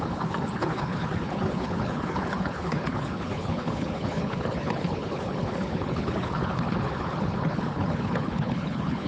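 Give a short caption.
Ride-on miniature coal-fired steam train running along its track: a steady rumble of wheels on rail with frequent irregular clicks and knocks.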